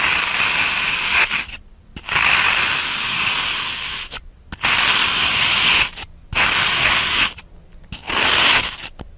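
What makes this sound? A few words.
sand crushing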